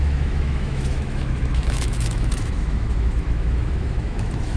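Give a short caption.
Low, steady rumble of a road vehicle's engine and traffic going by.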